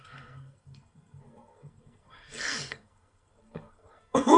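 A person's breathless, wheezy suppressed laughter, which the uploader calls a slight asthma attack: short low pulses, a sharp noisy breath about two and a half seconds in, then a loud burst of high-pitched laughing near the end.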